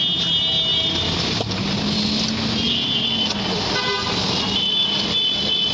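Busy road traffic: vehicle engines running under a steady background noise, with horns tooting several times in short bursts. A couple of sharp knocks near the end.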